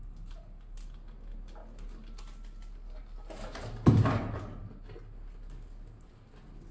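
The hinged plastic platform of a bucket mouse trap tips under a mouse, which drops into the plastic bucket with one loud thump about four seconds in. Light scratching and clicking of mice's claws on the trap and in the bucket around it.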